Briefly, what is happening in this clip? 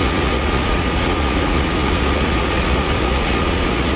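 Miniature model wheat thresher running steadily: a small motor and its belt-driven drum and fan whirring without a break, with a constant high tone over a low hum.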